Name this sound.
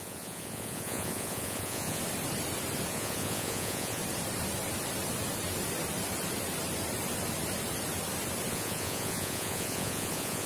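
water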